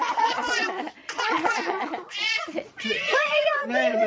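Young children, a toddler among them, laughing and giggling in bursts during rough-and-tumble play, with high-pitched voices.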